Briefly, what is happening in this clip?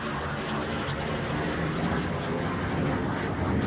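Jet aircraft engine roar that fades in from silence and keeps growing slowly louder.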